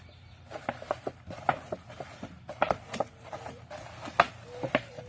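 Wet cement mortar being patted and spread over the cement-soaked cloth on the base of an upturned pot mould. It makes a run of irregular soft pats and clicks, a dozen or so, the loudest coming about three-quarters of the way through.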